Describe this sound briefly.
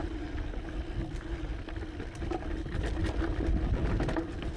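Scott Genius mountain bike rolling fast down a dirt singletrack: tyre and wind noise with a steady buzz, and scattered sharp clicks and rattles of the chain and bike over bumps and roots.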